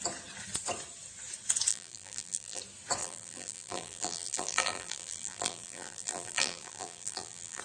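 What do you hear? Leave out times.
Dried red chillies frying in sesame oil in a small pan, with a light sizzle and a fork clicking and scraping against the pan as the chillies are turned.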